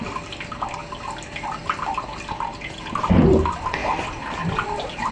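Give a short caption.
A bathroom tap running a thin stream of water into a ceramic washbasin, a steady splashing trickle.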